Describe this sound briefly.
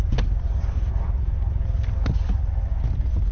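Steady low rumble with a few sharp knocks.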